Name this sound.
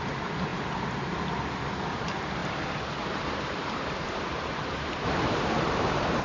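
stream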